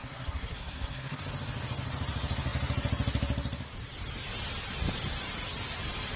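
A motor vehicle engine running close by, growing louder over nearly four seconds and then cutting off abruptly. After that comes a steady hiss of heavy rain and traffic on a wet road, with one short knock about five seconds in.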